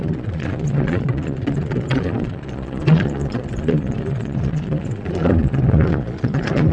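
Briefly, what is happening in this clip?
Wheels rumbling over wooden dock planks, with irregular knocks and clatter from the boards and a low steady rumble throughout.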